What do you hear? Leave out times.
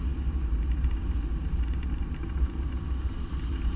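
Steady airflow rushing over a hang glider's wing-mounted camera in flight: an unbroken low rumble of wind on the microphone.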